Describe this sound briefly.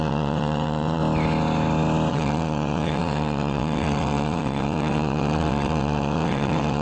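Pole hedge trimmer running steadily while cutting a ficus hedge.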